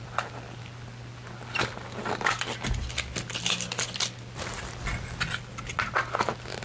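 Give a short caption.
Cardboard and plastic fishing-lure packaging being handled and opened, giving scattered crinkles, rustles and small clicks, over a faint steady low hum.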